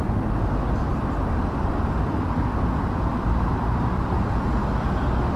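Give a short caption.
Steady low vehicle engine rumble.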